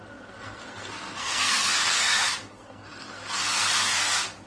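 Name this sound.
RC car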